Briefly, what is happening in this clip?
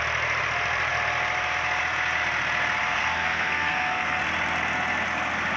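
Massey Ferguson 260 Turbo tractor's diesel engine running steadily under load as it pulls a tine cultivator through the soil.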